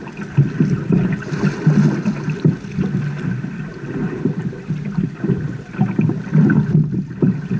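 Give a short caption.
River water rushing and slapping against a drift boat's hull, with many irregular knocks and the splash of oars dipping into the current.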